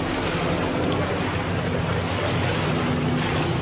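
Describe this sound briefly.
Motorboat engine running at a distance, a steady low drone, with wind noise on the microphone.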